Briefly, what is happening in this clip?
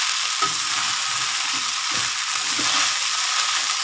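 Cooked rice being stirred into fried onions in hot oil in a pan: a steady sizzle under irregular scraping strokes of the spoon.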